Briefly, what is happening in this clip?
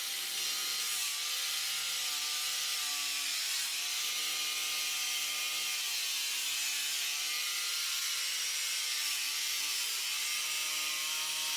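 Angle grinder with a wire brush running continuously, scouring flaking paint and rust off a steel lawnmower deck.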